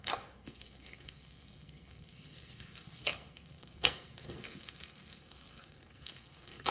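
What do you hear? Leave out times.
Hands squeezing, stretching and kneading slime: sticky crackles, pops and crunches as the slime folds and tears, with foam beads in clear slime crunching under the fingers.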